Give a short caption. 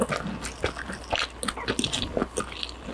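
Close-miked chewing and mouth sounds of a person eating rice.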